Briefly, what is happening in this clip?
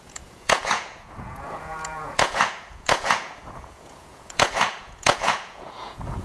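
Six handgun shots fired at a steady practical-shooting pace, in pairs and singles, each a sharp crack with a short echo.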